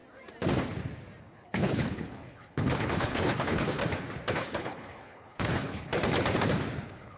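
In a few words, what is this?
firecrackers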